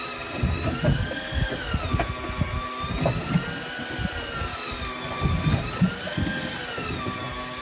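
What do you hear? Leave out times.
Daiwa Tanacom Bull 1000 electric fishing reel's motor running with a whine.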